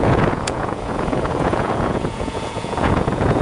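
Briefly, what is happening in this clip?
Wind buffeting the microphone of a camera on a moving motorcycle, with engine and road noise beneath it.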